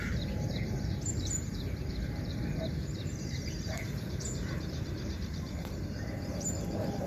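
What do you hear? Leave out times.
Outdoor ambience: birds calling now and then over a steady low rumble.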